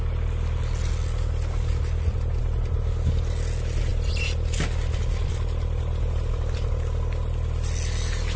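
A steady low engine drone runs throughout. A few brief scrapes and knocks come through about halfway in and again near the end.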